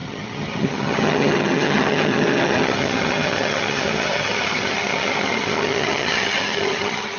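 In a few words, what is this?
electric train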